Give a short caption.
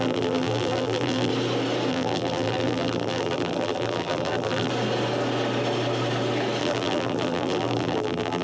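Small foundry sand muller running: its electric motor drive hums steadily while the muller wheel and plows churn and scrape molding sand around the steel tub.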